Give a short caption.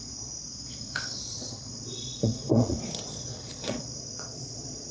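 Steady high-pitched chirring of crickets.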